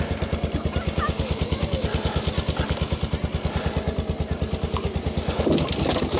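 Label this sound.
UTV engine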